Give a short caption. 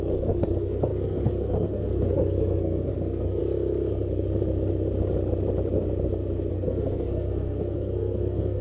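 Honda NC700 parallel-twin engine running steadily as the motorcycle rides a gravel dirt road, its pitch rising and falling gently a few times. Loose stones and the rough surface add a constant clatter and rattle.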